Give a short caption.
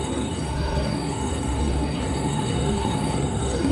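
Jet aircraft engine running steadily.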